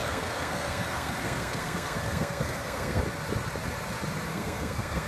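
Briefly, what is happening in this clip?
Rice combine harvester running steadily as it cuts standing rice, its engine hum mixed with mechanical noise.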